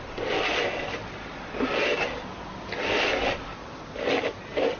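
Pink plastic detangling hairbrush pulled through wet hair: several separate rubbing strokes, one every second or so.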